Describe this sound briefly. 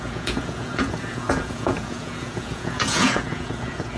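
Wooden spatula and metal ladle scraping and clinking against a large wok while noodles are tossed and stirred, with irregular knocks and clinks.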